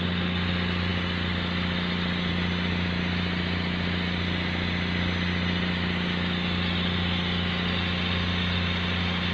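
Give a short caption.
Steady low drone of a fishing boat's engine running, heard on board, with an even hiss above it.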